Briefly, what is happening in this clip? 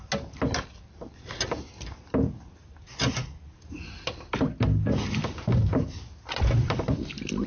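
Newly stocked carp splashing at the water surface.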